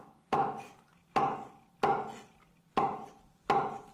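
Cleaver chopping braised beef intestine on a wooden cutting board: five sharp chops, a little under one a second, each with a brief metallic ring from the blade.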